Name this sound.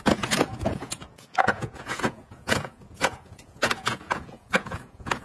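snack packaging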